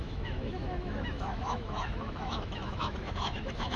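Geese honking repeatedly in short calls, several a second toward the end, over a steady low rumble of background noise.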